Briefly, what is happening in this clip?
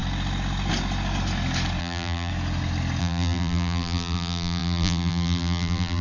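Massey Ferguson sub-compact tractor's diesel engine running steadily while the tractor levels dirt with its front loader bucket, with a few short clanks on top.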